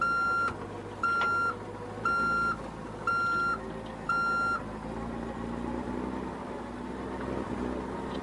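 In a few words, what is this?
reversing beeper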